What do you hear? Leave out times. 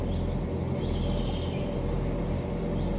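Narrow-gauge diesel locomotive running steadily as it approaches, hauling a full train of peat wagons; the engine hum grows slowly louder. Short bird chirps sound over it now and then.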